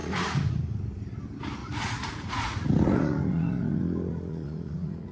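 Street traffic of small motorcycles and motorcycle tricycles passing close. Short hissy rushes of noise come in the first three seconds. About three seconds in, a motorcycle engine passes loudly, its note falling slightly as it goes by and fades.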